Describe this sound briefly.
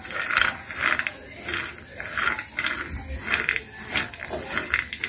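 Fried peanuts being stirred in a nonstick frying pan with a silicone spatula: the nuts rattle and clatter against the pan and each other in repeated, irregular sweeps.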